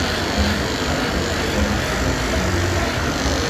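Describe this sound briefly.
Corded electric hair clippers running steadily, held against the head as they cut hair close to the scalp.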